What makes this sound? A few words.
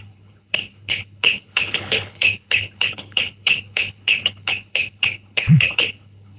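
lorikeet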